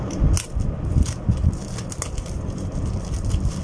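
Thin plastic protective sleeve rustling and crinkling as hands pull it off a drone's remote controller, with a handful of sharp crackles.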